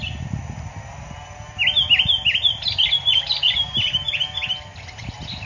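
Sooty-headed bulbul calling: a fast run of short, sharp chirps, about five a second, starting about one and a half seconds in and lasting some three seconds, after a single faint chirp near the start.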